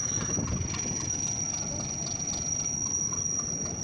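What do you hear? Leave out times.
A train running at speed, heard from its roof: a dense, steady rumble of wheels on rails mixed with rushing noise. A thin, high, steady tone rides over it throughout.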